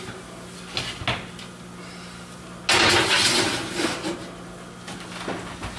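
An oven door on an electric range is swung shut with a single loud bang about three seconds in, its clatter dying away over about a second. A couple of light knocks come before it, and a steady low hum runs underneath.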